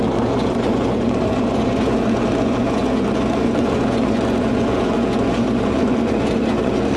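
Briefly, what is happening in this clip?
MTZ-952 tractor's diesel engine running steadily as it pulls a potato planter across the field.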